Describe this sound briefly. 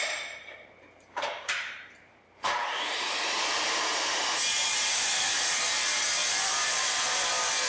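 Sliding-table wet tile saw cutting ceramic tile, plausibly a 45-degree miter cut. A few knocks come as the tile is set.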